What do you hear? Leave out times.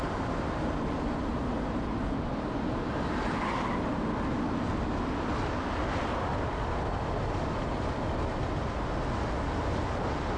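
Jeep Renegade driving at a steady pace: a continuous rumble of engine and tyre noise at an even level.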